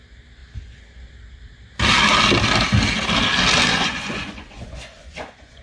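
Chalk line reel paying out its string as the line is drawn along the board. It makes a rasping whir that starts about one and a half seconds in and lasts about two and a half seconds, followed by a few faint clicks.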